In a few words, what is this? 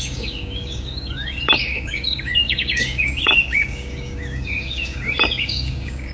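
trowel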